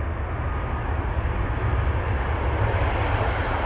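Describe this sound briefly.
Airbus A350-900's Rolls-Royce Trent XWB turbofans on landing approach.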